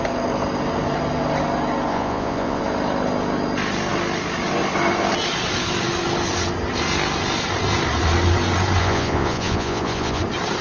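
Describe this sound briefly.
Small electric bench motor running steadily with an abrasive wheel rasping against a piece of rubber inner tube, buffing the rubber rough for a patch repair.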